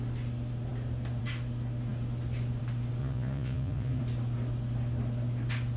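Cast iron waffle iron heating on a lit gas burner, giving off irregular sharp ticks, about eight of them, over a steady low hum.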